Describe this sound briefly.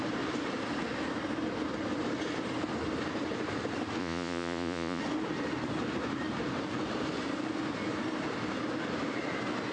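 Wheels of a BNSF intermodal freight train's flatcars, loaded with highway trailers, rolling past on the rails with a steady rumble and clickety-clack.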